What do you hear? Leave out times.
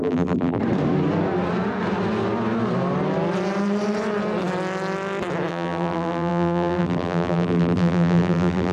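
Citroen C3 rally car's turbocharged four-cylinder engine revving hard through a hairpin and accelerating away.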